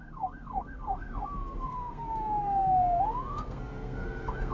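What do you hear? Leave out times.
Police car siren growing louder as it approaches.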